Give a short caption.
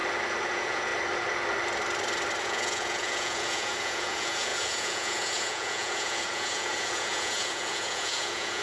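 Wood lathe spinning a wooden blank while a homemade turning tool, made from a rotary-hammer chisel blade, cuts it: a steady scraping hiss of the cut throwing off long shavings, over the lathe's whine.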